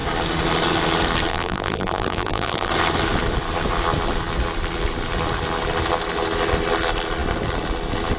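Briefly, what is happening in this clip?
A light helicopter's rotor and engine running loud and steady with a held whine as it flies in and hovers low over the ground.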